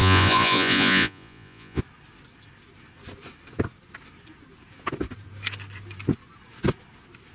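A loud steady noise cuts off about a second in. After that come scattered sharp clinks and knocks of ball bearings and small steel parts being handled on a cloth-covered wooden bench, the loudest about six seconds in.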